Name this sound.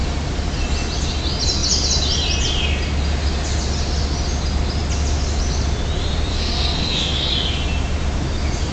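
bird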